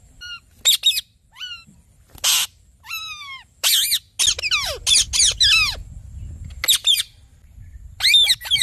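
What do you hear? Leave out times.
Indian ringneck parakeets calling: a string of short, shrill screeches and squawks in quick groups with pauses between, some of them sliding down in pitch.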